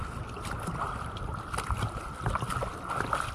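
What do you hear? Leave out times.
Seawater sloshing and splashing around swimmers in the sea, with scattered sharp splashes and some wind noise on the microphone.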